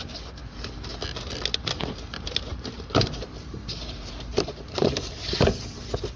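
Audi A4 plastic windshield-washer reservoir being worked loose by hand and lifted out of its mount: irregular rubbing, rustling and knocks of hard plastic, with one sharp knock about three seconds in and a few more near the end.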